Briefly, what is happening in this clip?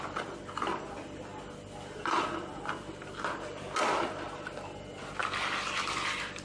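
A plastic feeding cup knocking and scraping against the bars of a wire pet cage as it is fitted in place: a string of short clicks and knocks.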